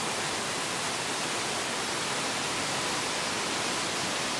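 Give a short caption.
Steady rushing of the Jacob Fork River cascading among boulders, a constant even hiss of falling water.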